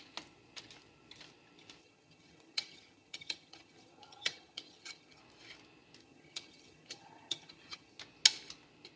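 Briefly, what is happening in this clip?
Utensils clinking and scraping against a bowl and a round metal cake pan as cake batter is transferred: scattered light clicks and taps.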